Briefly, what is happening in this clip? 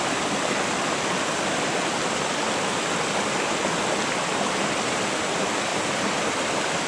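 Mountain river water spilling over a low stepped weir into a shallow rocky pool: a steady rushing splash with no breaks.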